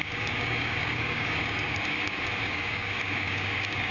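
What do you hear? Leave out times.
Zenair CH 701 light aircraft's engine and propeller running steadily in flight, heard from inside the cabin.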